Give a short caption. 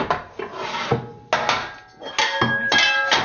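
Pots and pans clattering and scraping as they are rummaged through to get a wok out, with several sharp knocks, some leaving a metallic ring.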